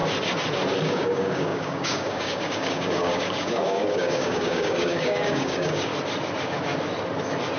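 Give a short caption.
Wood lathe spinning a turned wooden piece with open spiral arms while a gloved hand holds a pad against it: a steady rubbing hiss with a fast, even flutter.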